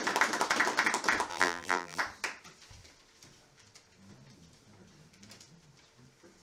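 Audience applauding, the clapping dying away about two and a half seconds in, followed by faint low voices.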